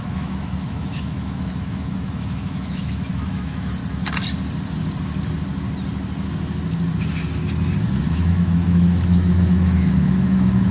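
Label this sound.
railcar engine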